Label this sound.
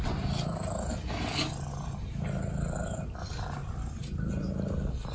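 cat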